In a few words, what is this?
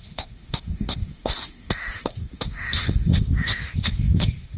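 mortar and pestle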